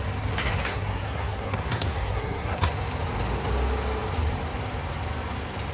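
Small brass clock parts clinking and ticking against each other and against metal hand tools as they are handled: a brief scrape, then a handful of light metallic clicks, over a steady low hum.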